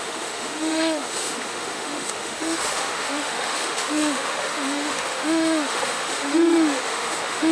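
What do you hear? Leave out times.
A bird's low hooting calls, short single hoots repeated about a dozen times at uneven intervals, over a steady rush of stream water.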